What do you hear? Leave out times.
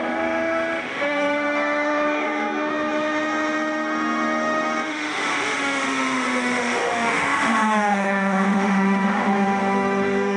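Toyota Corolla AE86 race car's 1.6-litre four-cylinder engine running hard at steady high revs.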